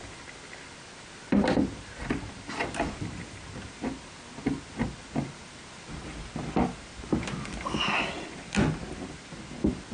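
Irregular wooden knocks and thuds that begin about one and a half seconds in: a wooden wardrobe being banged and worked at to free a person shut inside after its lid slammed closed.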